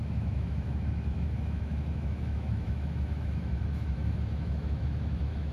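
A steady low rumble of an idling engine, unchanging throughout.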